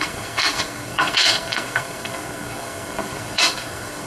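A handful of faint clicks and short rustles as hands handle small plastic pregnancy tests and a plastic bag, the loudest rustle about one and a half seconds in and a sharp click near the end.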